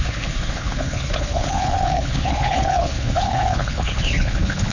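A bird calling: three short hooting notes at one even pitch, each about half a second long and just under a second apart, over a steady low rumble.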